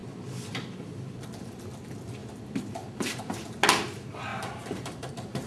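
Scattered knocks and clicks of things being handled, the loudest about four seconds in, over faint room noise.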